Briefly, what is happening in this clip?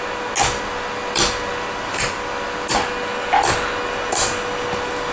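Clear-glue-and-lotion white slime clicking and popping as fingertips poke and press into it, trapping and squeezing out air.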